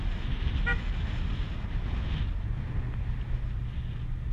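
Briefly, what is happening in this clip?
SUV engine running at low speed on a dirt road, a steady low hum that climbs a little and later drops back, under a haze of wind and road noise on the roof-mounted microphone.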